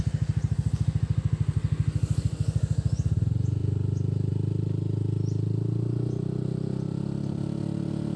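Yamaha Aerox scooter's single-cylinder engine breathing through a Krace aftermarket racing exhaust, idling with an even pulsing beat. About three seconds in, it pulls away and the note smooths into a steady drone as the scooter rides off.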